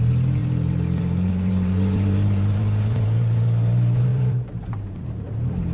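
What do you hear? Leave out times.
Suzuki Swift 1.0's three-cylinder engine under way, heard from inside the cabin, running loud through its exhaust with the note slowly climbing.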